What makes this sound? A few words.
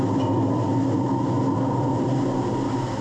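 ride machinery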